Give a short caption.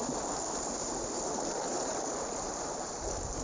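Seawater washing against shore rocks at high tide: a steady rushing wash with irregular low rumbles.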